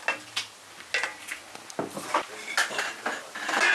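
Wooden spoon knocking and scraping against the inside of a large aluminium pot, a few short clicks at a time. Near the end the pot's lid is set on with a louder, ringing metal clatter.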